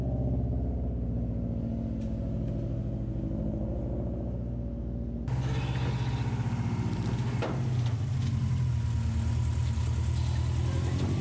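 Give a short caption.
Subaru Impreza's flat-four engine running at low speed as the car is driven slowly up onto a flatbed trailer.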